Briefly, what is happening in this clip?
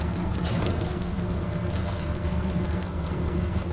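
Red bats crunching mealworms: rapid, irregular crackly clicks of chewing over a steady low hum.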